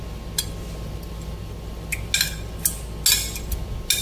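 Metal kitchen tongs clicking against a ceramic plate and against each other as they turn small oiled fish: a few scattered sharp clicks, the loudest a little past three seconds in.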